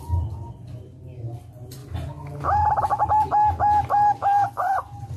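Zebra dove (perkutut) cooing: a rapid rolling run of about nine short, evenly spaced coos lasting a little over two seconds, starting about two and a half seconds in.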